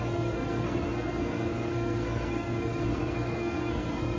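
Steady drone of running rooftop machinery, with a constant hum and a low, slightly pulsing rumble under a noisy haze.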